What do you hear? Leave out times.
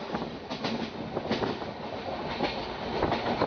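Passenger train running along the track, its wheels clattering over the rails with an irregular stream of clicks and knocks over a steady rumble.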